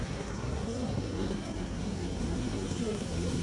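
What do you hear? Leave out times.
Road traffic on a city street.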